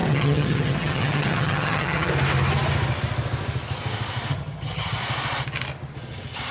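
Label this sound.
spray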